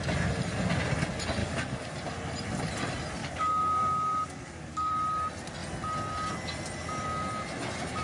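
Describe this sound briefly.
Cat D5 bulldozer's diesel engine running and its tracks clattering as it moves on loose gravel.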